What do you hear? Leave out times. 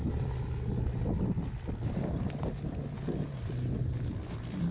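Wind buffeting the microphone, with the steady low hum of a power wheelchair's drive motors as it drives across grass.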